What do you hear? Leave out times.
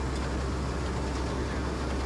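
Rice combine harvester running steadily while it cuts standing paddy, heard from the operator's seat: an even, low machine drone with a constant hum.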